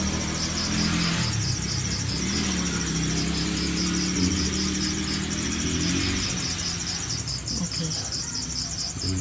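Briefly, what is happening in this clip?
Crickets chirping in a fast, even trill, over a louder low background hum.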